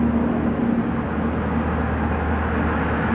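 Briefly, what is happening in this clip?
Road traffic.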